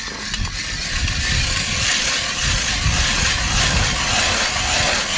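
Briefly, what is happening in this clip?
Ice auger boring a hole through lake ice: a steady scraping hiss of the blades shaving ice.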